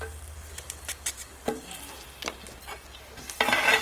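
Onion pieces in hot oil in a heated clay cazuela: faint sizzling with a few soft taps, then a louder sizzling hiss near the end as they are stirred with a spatula.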